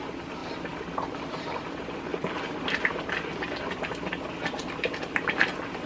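Thick tomato paste bubbling as it cooks down in a pot, with bubbles bursting in short pops and a wooden spoon stirring through it. The pops come more often from about two and a half seconds in. The paste is still watery and reducing, not yet at its final thickness.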